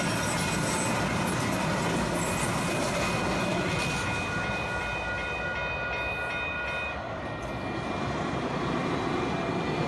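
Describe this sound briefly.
Railroad grade crossing bell ringing in a steady repeated rhythm while a train rolls through.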